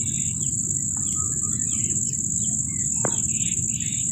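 Steady high-pitched chorus of field insects such as crickets, with scattered short bird chirps over a low rumble.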